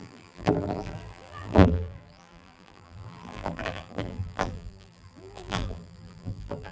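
Acacia logs knocking and thudding against one another as they are stacked onto a loaded truck, a string of separate wooden knocks, the loudest about one and a half seconds in.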